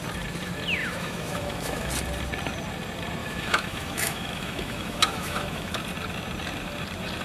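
An aluminium drink can being handled on a bamboo pole: a few sharp clicks and taps, the loudest about three and a half and five seconds in, over a faint steady hiss. A short falling squeak comes about half a second in.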